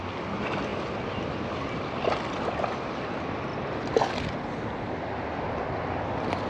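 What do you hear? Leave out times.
Steady rush of flowing river water.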